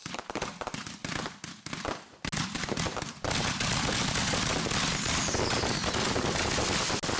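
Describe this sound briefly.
Fireworks finale: dozens of aerial fireworks launching and bursting in rapid, overlapping succession, with crackling stars.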